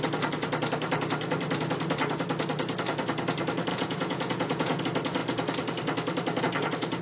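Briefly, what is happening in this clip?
Small metal lathe taking an interrupted cut in aluminium round stock: the tool strikes the work on every turn of the spindle, giving a rapid even clatter over the hum of the lathe running.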